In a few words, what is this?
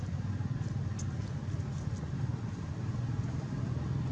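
engine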